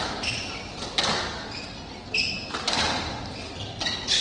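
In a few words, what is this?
squash ball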